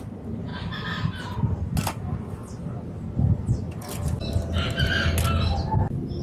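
A rooster crowing twice in the background, with hens, over a quiet background. A few sharp clicks come from a steel tape measure being handled.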